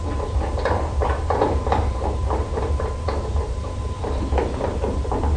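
Garden hose coupling being screwed by hand onto a water heater's brass drain valve: faint, irregular clicks and scrapes of the threads, over a steady low hum.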